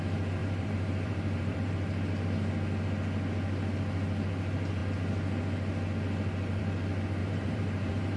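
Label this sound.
engine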